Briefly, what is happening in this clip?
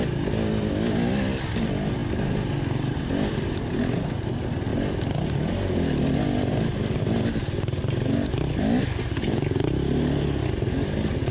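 Off-road dirt bike engine revving up and down as it is ridden hard along a trail, its pitch rising and falling continually.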